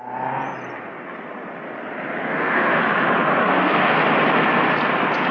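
Volkswagen Beetle driven fast off the road across fields: engine and rolling noise build steadily in loudness over several seconds, with a sharp crack near the end.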